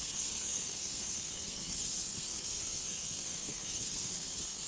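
Pressure cooker on a wood fire hissing steadily as steam escapes from its valve: the cooker is up to pressure, cooking beans.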